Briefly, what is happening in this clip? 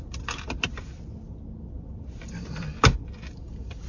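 Steady low rumble inside a parked car.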